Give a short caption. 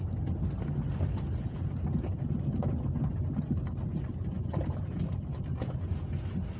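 Car moving at low speed, heard from inside the cabin.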